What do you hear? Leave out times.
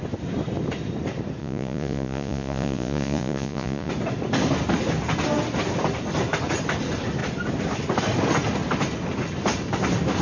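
Running noise heard from the open doorway of a moving electric suburban train (EMU): wheels clattering over rail joints and points, with a steady rush.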